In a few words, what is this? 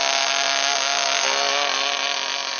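model airplane engine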